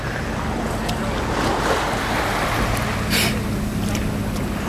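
Shallow sea water lapping and sloshing around a wader, with wind on the microphone and a steady low hum underneath; a brief hiss about three seconds in.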